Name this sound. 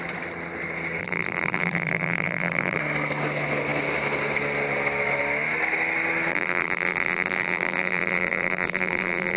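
motorboat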